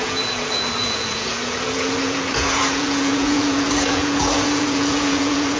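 Sliced onions sizzling in oil in a wok on an induction cooktop, stirred with a slotted metal spatula that scrapes and taps the pan several times. A steady low hum from the cooktop runs underneath.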